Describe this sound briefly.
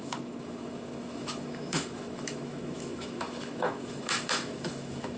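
Light clicks and taps from handling a MacBook Pro in a snap-on hard plastic case as its lid is opened.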